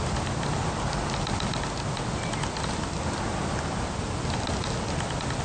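European robin giving faint, sharp tick calls in two quick runs, one about one and a half seconds in and one near five seconds, over a low background rumble.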